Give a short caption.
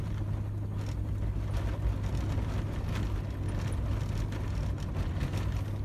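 Toyota Land Cruiser engine running steadily from inside the cab on a rough dirt road, its pitch shifting down and back up a few times as the speed changes, over constant road rumble and rattling from the gravel track.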